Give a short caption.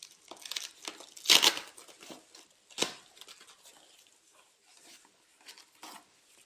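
Thin plastic bag being cut and torn open by hand, rustling and crinkling in irregular bursts.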